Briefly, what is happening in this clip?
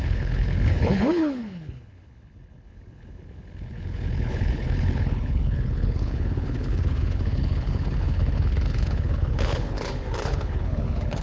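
Motorcycle engine running under way.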